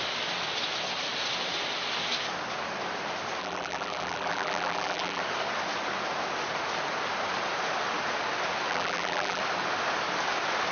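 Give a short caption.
Very heavy rain falling steadily onto wet concrete rooftops, an even, unbroken rush of noise.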